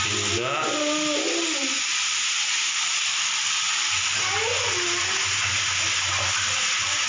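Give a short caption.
Squash strips and petai beans sizzling in hot oil in a wok, with a spatula stirring and scraping against the pan.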